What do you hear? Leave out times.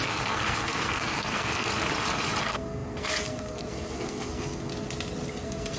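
Sauce sizzling in hot frying pans around pan-fried meat-stuffed green peppers and small pork hamburg patties, with chopsticks moving the patties in the sauce. The sizzle changes abruptly in loudness a few times.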